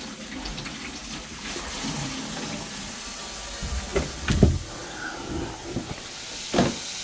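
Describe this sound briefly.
Water pouring down from a kitchen sink drain under the basin.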